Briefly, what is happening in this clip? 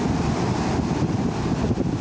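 Heavy ocean surf breaking and washing onto a sandy beach in a continuous loud roar that swells at times, with wind buffeting the microphone.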